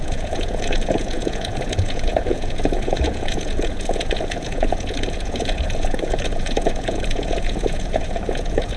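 Underwater ambience: a steady crackle of many small scattered clicks over a faint hiss.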